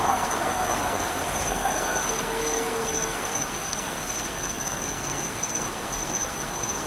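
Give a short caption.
Night insects trilling: one steady, high-pitched tone that does not vary, faint over a soft background hiss.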